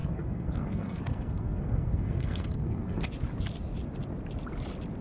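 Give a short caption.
Steady low wind rumble on the microphone over water lapping against a boat's hull, with small irregular splashes and crackles throughout.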